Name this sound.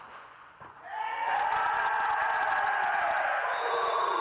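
volleyball game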